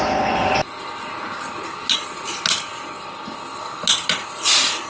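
Kitchen knife cutting a block of cream cheese on a tray: four faint clicks as the blade meets the tray, in two pairs about two seconds apart.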